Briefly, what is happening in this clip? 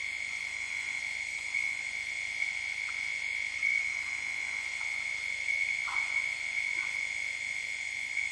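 Steady night chorus of frogs and insects at a waterhole, dominated by one continuous shrill high tone with fainter high trilling above it.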